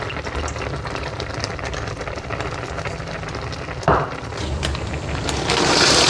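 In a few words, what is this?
water tap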